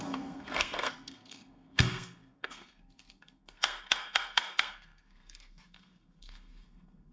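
Plastic toy rifle being handled: a hard plastic knock about one and a half seconds in, then a quick run of sharp clicks and taps a little past the middle.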